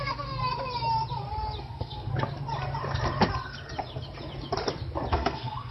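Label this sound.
bird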